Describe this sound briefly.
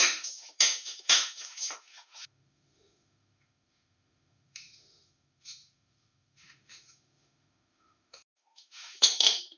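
Sharp clicks and snaps of hard plastic.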